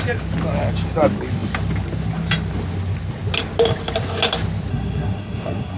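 A boat engine idles with a steady low hum while a muskie is held in the water alongside. A few small splashes and sharp knocks come about three and a half to four and a half seconds in.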